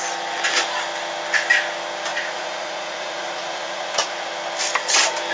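Microwave oven running with a steady electric hum, a cigarette lighter heating inside it. A few short, sharp noises break in, about a half, one and a half, three and a half and four and a half seconds in.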